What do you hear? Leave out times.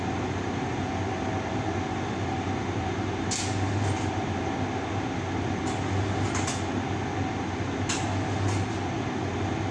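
Electric arc welding on a steel pipe guide.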